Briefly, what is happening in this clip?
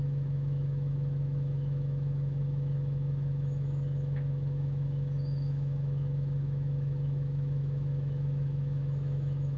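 Single-deck bus's diesel engine idling while the bus stands, heard inside the saloon.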